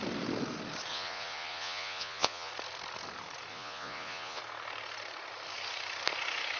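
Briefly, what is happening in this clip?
Tractor engines running steadily at a distance as the paddy field is ploughed.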